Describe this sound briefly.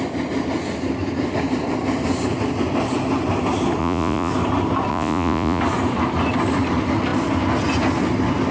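A train running at speed on track, its wheels clicking rhythmically over the rail joints.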